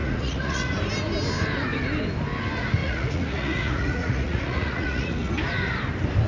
Weichselplatz, playground, sunday afternoon ambience